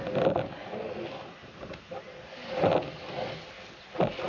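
Long wooden planks knocking against the boat's wooden hull as they are handed over the side: a few heavy knocks, one just after the start, one about three seconds in and one near the end, over a light wind hiss on the microphone.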